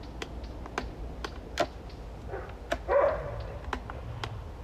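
Sharp clicks and light knocks at irregular intervals, about eight in all, with a short bark-like call about three seconds in.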